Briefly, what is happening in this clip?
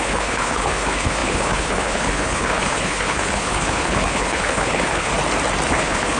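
Steady hiss of rain falling on the surface of a wide, fast-flowing river.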